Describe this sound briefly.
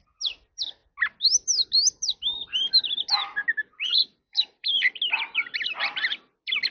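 Oriental magpie-robin singing: a long, varied run of clear whistles and quick chirps, broken by harsher scratchy notes and a few short pauses.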